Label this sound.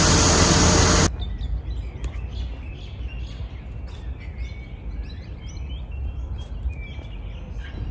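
birds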